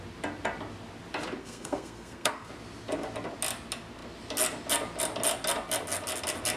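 A wrench and pliers working the adjusting nut on a flap's spring-tension bolt: scattered metal clicks and knocks, then a quick even run of about five clicks a second midway. The nut is being backed off to take tension out of an over-tight spring.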